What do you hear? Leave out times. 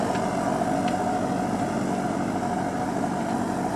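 Valtra N122 Versu tractor's diesel engine running steadily under load while pulling a Kverneland four-furrow plough.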